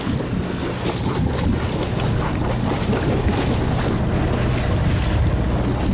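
Fishing boat's engine running with a steady low drone, under wind buffeting the microphone and the wash of sea water.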